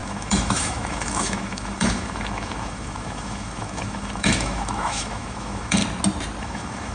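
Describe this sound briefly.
A metal ladle stirring bok choy in a pot of simmering broth, knocking and clinking against the metal pot at irregular moments, with a faint steady bubbling of the simmering soup underneath.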